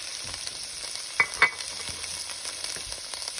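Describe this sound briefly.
Asparagus pieces sizzling in hot oil in a stainless steel pan, stirred with a wooden spoon that knocks against the pan a few times.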